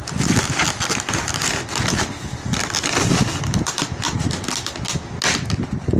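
Clear plastic packaging crinkling and crackling as hands unwrap a vinyl Funko Pop figure, in a run of irregular small clicks.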